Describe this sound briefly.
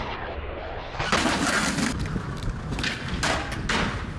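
Skateboard wheels rolling over stone paving, broken by several sharp clacks of the board popping and slapping down on landings from stair jumps.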